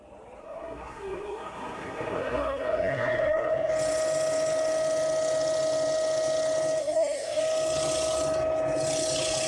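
A leaf blower-vacuum, used as a dust extractor, is switched on with a click. Its motor whine rises in pitch for about three seconds and then runs steadily. From about three and a half seconds in, sandpaper hisses against the wood turning on the lathe, with a short break near the end.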